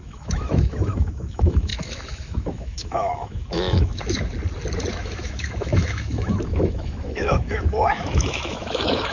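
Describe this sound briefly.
Small waves lapping and slapping irregularly against a bass boat's hull, over a low wind rumble on the microphone.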